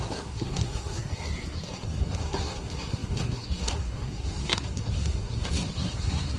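Wind buffeting the microphone as a steady low rumble, with a few faint clicks and short high chirps.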